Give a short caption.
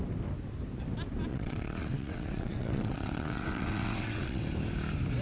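Wind buffeting the microphone over a distant dirt bike engine revving up and down.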